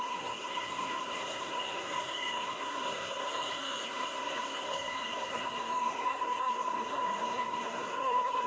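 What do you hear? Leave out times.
Loaded Mitsubishi Fuso truck crawling slowly up a steep grade in low gear, with a steady high-pitched whine over the running noise.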